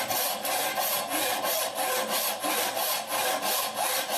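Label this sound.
hand saw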